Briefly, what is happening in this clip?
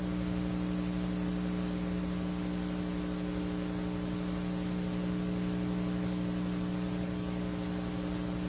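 Steady electrical mains hum, unchanging throughout, over a faint hiss.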